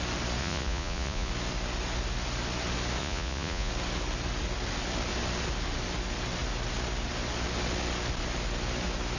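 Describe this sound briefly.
Loud, steady static hiss from an analog FPV video receiver's empty audio channel, as recorded by the goggles.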